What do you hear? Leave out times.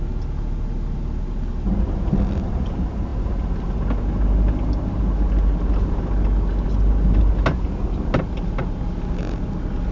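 Pickup truck driving slowly, heard from inside the cab.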